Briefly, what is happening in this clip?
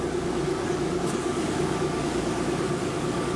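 Steady hum and hiss inside an automated people-mover car, from the car's air-conditioning and equipment running, with a constant low drone and a faint steady whine.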